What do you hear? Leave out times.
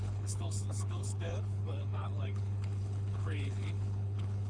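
BMW Z3's engine heard from inside the cabin, running at a steady pitch while cruising.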